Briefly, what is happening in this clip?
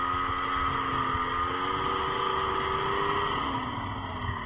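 Yamaha SXR 600 three-cylinder two-stroke snowmobile engine running under throttle.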